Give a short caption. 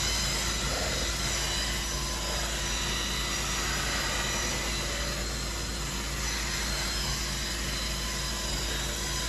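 Cordless drill spinning a drill brush scrubbing cloth car-seat upholstery.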